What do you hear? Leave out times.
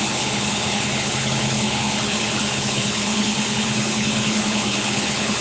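Decanter centrifuge running at speed while separating blueberry juice from the pulp: a loud, steady machine hum with a high hiss, unchanging throughout.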